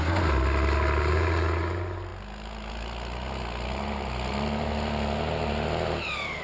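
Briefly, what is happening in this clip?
Engines of off-road competition trucks driving the dirt course.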